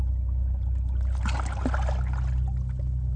Georgioupoli, Crete, amongst the stones
small microphones amongst the jetty stones